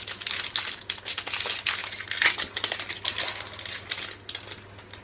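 Foil booster-pack wrapper of a Pokémon trading card pack being torn open and crinkled by hand: a dense run of crackling that thins out about four and a half seconds in.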